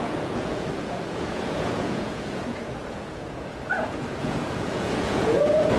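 Sea waves washing steadily, with some wind on the microphone. A short high chirp comes about four seconds in, and near the end a brief pitched sound rises and falls above the surf, the loudest moment.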